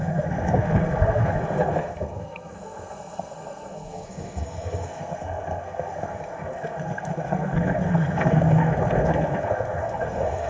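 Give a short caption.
Scuba diver breathing through a regulator underwater.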